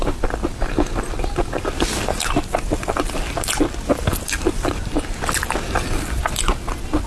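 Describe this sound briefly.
Close-miked biting and chewing of a chocolate hazelnut mille crêpe cake, wet mouth sounds with crunching from the hazelnut pieces.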